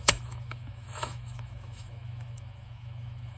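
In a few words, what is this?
craft stamps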